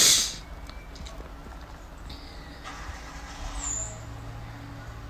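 A crying woman's sharp, noisy intake of breath, lasting under a second, right at the start.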